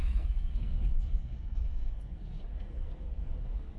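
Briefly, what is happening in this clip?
A car driving: steady low road rumble.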